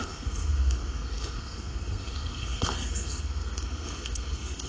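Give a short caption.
Five sharp clicks or knocks at irregular intervals.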